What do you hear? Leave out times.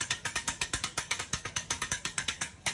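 Two flat steel chopping blades striking a flat iron griddle, mincing egg in the rapid, rhythmic clatter of kothu-style chopping.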